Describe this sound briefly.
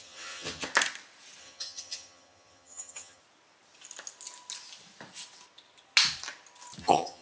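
A dog harness and leash being handled: scattered sharp clicks from the plastic buckles and rustling of the nylon straps, with a few louder snaps.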